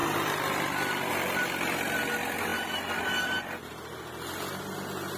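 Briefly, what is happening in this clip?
Al-Ghazi tractor's diesel engine working under load.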